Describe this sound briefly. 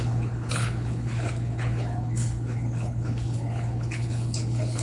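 Eating by hand: chewing and scattered small clicks as rice is picked up with the fingers, over a steady low hum.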